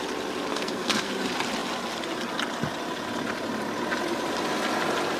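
Range Rover Sport creeping over a muddy track: a faint low engine hum under the tyres working through wet mud, with scattered crackles, growing louder as it nears.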